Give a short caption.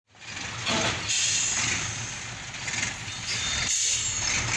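Heavy diesel dump trucks running steadily, with a few sharp air-brake hisses.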